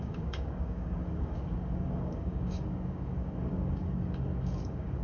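A few light, sharp mechanical clicks, about three, spaced a second or two apart, over a steady low rumble.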